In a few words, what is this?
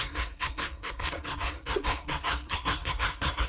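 paintbrush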